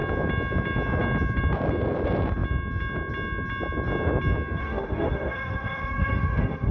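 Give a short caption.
A railroad crossing warning bell starts up and rings steadily and rapidly as the crossing activates. Underneath it is the rumble and rushing noise of an approaching train.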